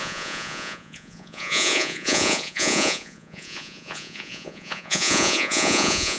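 A man blows on a chopstick-load of hot noodles, then slurps them in with a run of loud, short slurps about one and a half seconds in and two more near the end.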